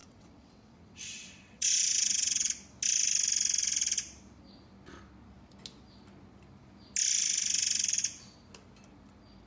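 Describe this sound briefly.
Songbird masteran recording.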